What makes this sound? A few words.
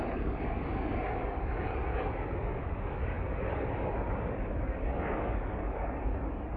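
jet airliner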